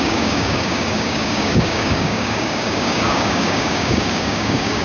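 Torrential rain pouring down in strong wind, a dense and steady hiss.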